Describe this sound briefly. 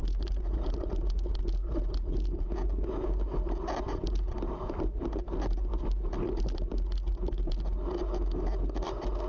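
Mountain bike riding down a rocky singletrack: continuous rattling and clatter of the bike over stones with tyre noise and wind rumble on the microphone.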